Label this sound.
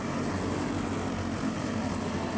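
go-kart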